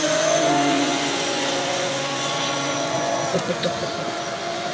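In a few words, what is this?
RC motor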